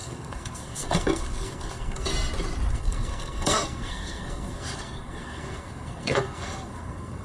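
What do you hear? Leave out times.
Metal mounting hardware (bolts, washers and a metal bracket) clinking and knocking as it is handled and fitted together. There are several separate sharp clinks.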